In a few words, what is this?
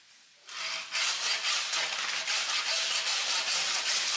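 power tool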